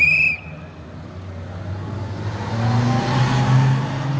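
A short, trilling whistle blast near the start, then a car driving past on the street, its engine and tyre noise swelling to a peak about three and a half seconds in and fading away.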